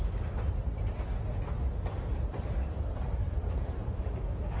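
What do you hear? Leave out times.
Freight train cars rolling past with a steady low rumble, their wheels clicking over rail joints.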